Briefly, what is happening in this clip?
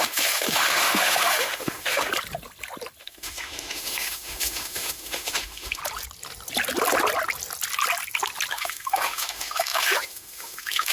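Lake water splashing and sloshing in irregular surges, with quieter gaps between them, as something moves through the shallows.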